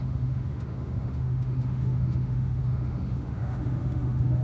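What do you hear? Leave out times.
A steady low mechanical hum from a running motor or engine, holding one pitch throughout over a low rumbling background.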